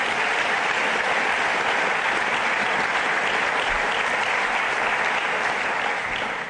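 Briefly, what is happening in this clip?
Large seated audience applauding.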